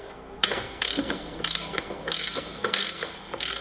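Ratchet wrench clicking in repeated back-and-forth strokes, about two a second, turning a bolt on the engine's intake.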